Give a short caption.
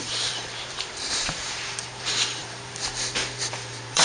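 Scattered light taps and scuffs.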